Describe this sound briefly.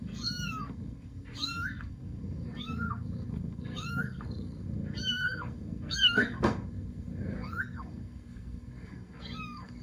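Newborn kittens mewing.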